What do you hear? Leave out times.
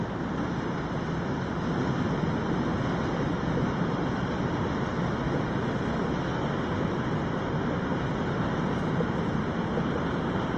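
Freight train of tank wagons rolling past on the rails.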